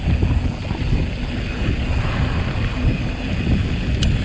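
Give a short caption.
Wind buffeting the microphone of a camera on a moving mountain bike, a steady low rumble with scattered knocks and rattles from riding over rough ground.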